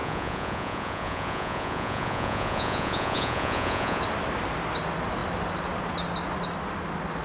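A small songbird singing a run of high chirps and quick trills, starting about two and a half seconds in and stopping near the end, over a steady outdoor background hiss.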